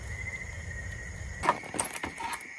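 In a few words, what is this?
water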